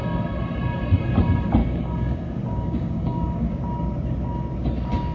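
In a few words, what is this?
train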